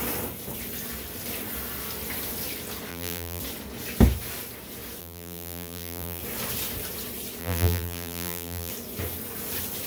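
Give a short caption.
Handheld shower head spraying water onto a wet dog's coat and into a bathtub, a steady hiss of running water.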